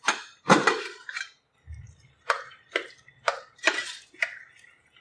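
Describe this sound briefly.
Wooden spoon mashing soft cooked dal in a pressure cooker pot.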